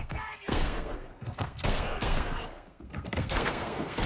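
Gunfight gunshots from pistols: five or six loud shots, unevenly spaced, each a sharp crack.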